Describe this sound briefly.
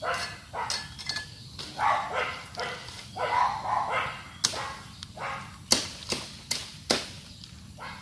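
A blade chopping at bamboo: irregular sharp knocks, at times several in quick succession.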